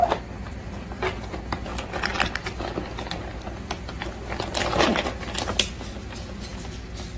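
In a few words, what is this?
cat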